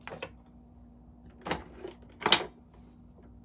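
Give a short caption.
Tableware and a metal coffee-capsule tin handled on a table: a string of sharp clicks and knocks as dishes are set down and the tin's lid and capsules are moved.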